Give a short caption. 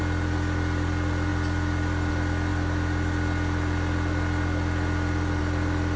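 Steady machine drone with a low hum and a few fixed tones, unchanging throughout.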